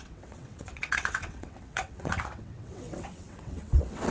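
A cat's claws and a fabric fish toy scratching and tapping on a wooden floor as the cat grapples and kicks the toy, in several short, irregular bursts of clicks and scrapes.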